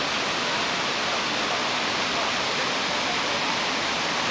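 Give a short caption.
Kivach waterfall: water pouring over the rock ledge and rushing through the gorge, a loud, steady, unbroken roar.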